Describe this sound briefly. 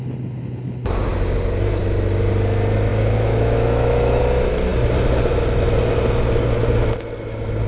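Motorcycle engine under way on the road, its revs climbing and dropping back several times as it pulls through the gears, with a steady rush of wind noise over it.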